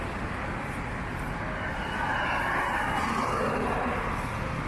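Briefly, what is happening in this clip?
Road traffic ambience: a steady wash of traffic noise.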